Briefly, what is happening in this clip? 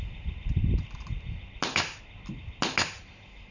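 Pneumatic nail gun firing three nails into a wooden door frame, each one a sharp crack.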